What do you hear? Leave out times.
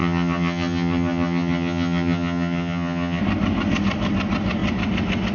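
Indian Railways WDG3A diesel-electric locomotive with its ALCO-design 16-cylinder engine working under load, its chugging growing louder as it approaches.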